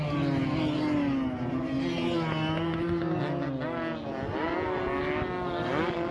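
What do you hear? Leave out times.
Several two-stroke 140 cc racing motorcycles running hard through a corner. Their engine notes overlap and keep rising and falling in pitch as the riders work the throttle.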